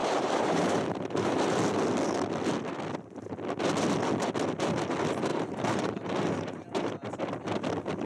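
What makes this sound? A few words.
wind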